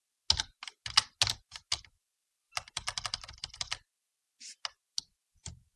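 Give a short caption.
Typing on a computer keyboard: several flurries of quick keystrokes with pauses between them.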